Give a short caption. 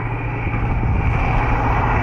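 A train approaching on the main line.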